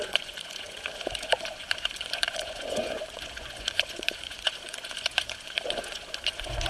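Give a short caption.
Underwater sound picked up by a camera held below the surface over a coral reef: a steady wash with a faint hum and a constant crackle of fine clicks, broken by occasional low bumps.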